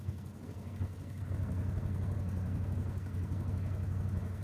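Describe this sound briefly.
Can-Am Commander 1000 XT's V-twin engine on a cold start.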